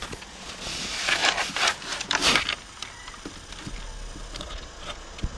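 Handling noise as the webcam laptop is moved: rustling and scraping, loudest in a cluster of bursts between a half and two and a half seconds in, with a few light knocks.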